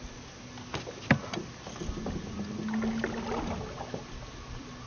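Small fishing boat sitting on calm water, with water lapping at the hull. A few sharp clicks of fishing tackle come about a second in, and a brief low hum sounds in the middle.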